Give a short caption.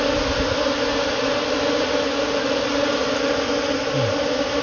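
A swarm of Korean native honeybees (Asian honeybees) humming steadily as the cluster crawls into a new hive box, a swarm being hived.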